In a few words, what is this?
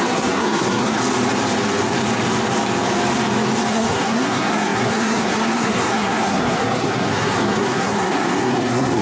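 race car engines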